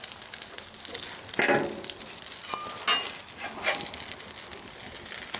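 Egg-dipped sandwich frying in clarified butter on a steel flat-top griddle, a steady sizzle. A sharp metal clack about one and a half seconds in, the loudest sound, and a few lighter knocks and scrapes after it as the grill press and spatula are handled on the griddle surface.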